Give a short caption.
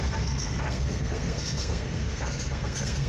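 Inside a moving train carriage: the steady rumble of the train running, with frequent clattering and rattling from the wheels and carriage.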